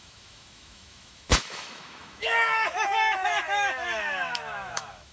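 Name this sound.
air rifle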